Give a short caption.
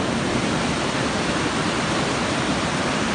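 Steady rush of a rocky mountain stream, water tumbling over boulders in small cascades.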